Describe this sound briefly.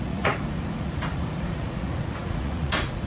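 Hammer striking metal: a few blows.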